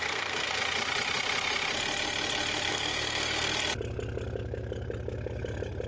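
An overhauled 230 hp Mercedes marine diesel engine running on its test run. About three and a half seconds in, the sound changes abruptly from a dense, hissy clatter to a lower, evenly pulsing idle with a regular tick.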